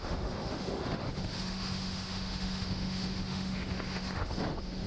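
Jet ski underway, its engine giving a steady drone, with wind buffeting the microphone and spray hissing off the hull.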